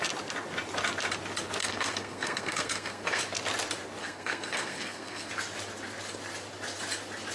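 Plastic shopping cart being pushed across a tiled supermarket floor, its wheels and basket rattling and clattering in quick, irregular clicks.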